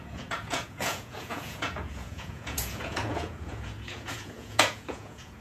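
Scattered light clicks and knocks as a plastic mixer grinder is handled and shifted on a glass tabletop, the sharpest knock about four and a half seconds in, over a faint low hum.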